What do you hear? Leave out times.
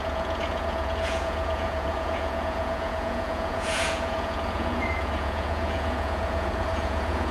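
Class 67 diesel locomotive running as it draws slowly closer at the head of a passenger train, a low rumble with a steady whine, slowly getting louder.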